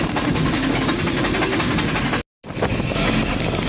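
Steady rumble of a moving vehicle with wind and road noise, recorded from the vehicle as it travels; the sound cuts out completely for a moment about two and a half seconds in, then resumes.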